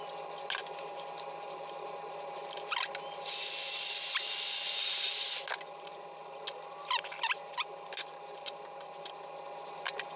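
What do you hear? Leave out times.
Light clicks and ticks of small wires and connectors being handled.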